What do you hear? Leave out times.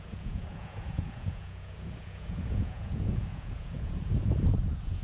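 Wind buffeting the microphone in irregular gusts, over a faint steady hiss from a low-pressure soft-wash wand spraying sodium hypochlorite mix onto a clay tile roof.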